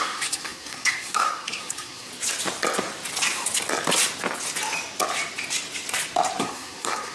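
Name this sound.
pickleball paddle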